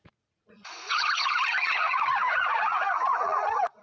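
A loud, rapidly warbling call with a looping, wavering pitch. It starts about a second in, lasts about three seconds and cuts off suddenly.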